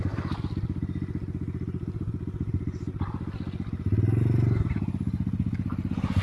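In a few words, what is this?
motorcycle engine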